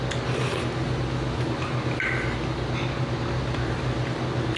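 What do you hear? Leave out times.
Tableware clinks while eating: a metal spoon knocking against a stainless steel rice bowl and stone soup bowl.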